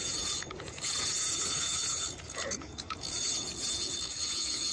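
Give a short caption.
Spinning reel's drag buzzing in repeated runs, about four or five of them, as a hooked salmon pulls line off the spool, with a few sharp clicks between runs.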